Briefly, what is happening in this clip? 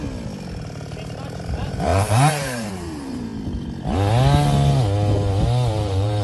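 Two-stroke chainsaw engine being started again, its pitch rising as it catches. It runs at speed in spells and cuts out a few times.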